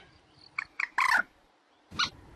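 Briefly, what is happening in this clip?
Common moorhen calling: short, pitched notes given in quick runs, with brief pauses between the runs.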